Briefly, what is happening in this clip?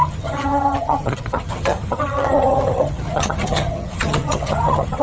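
Chickens clucking in short, repeated pitched calls throughout, with scattered sharp clicks.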